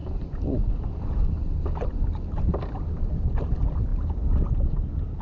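Wind buffeting the microphone with a steady low rumble, over choppy water lapping at a kayak, with scattered small splashes and knocks.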